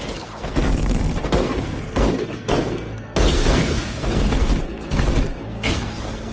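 Heavy gunfire from a movie shootout: rapid, overlapping shots from several guns. A dense sustained volley comes about three seconds in.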